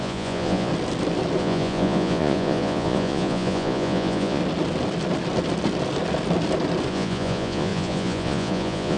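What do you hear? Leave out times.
Steady, unbroken rushing noise from a sleep-sound noise track, heaviest in the low-middle range with a low rumble beneath.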